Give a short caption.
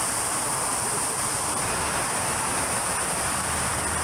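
Engines of a three-engined McDonnell Douglas MD-11 freighter heard from a distance as it rolls along the runway after landing: a steady roar with a low hum beneath, and a steady high-pitched hiss above it.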